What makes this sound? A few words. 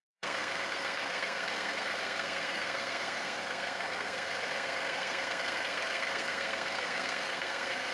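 tractor engine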